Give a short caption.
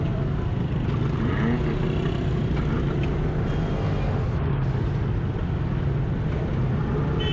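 Steady low rumble of engines in slow, congested road traffic.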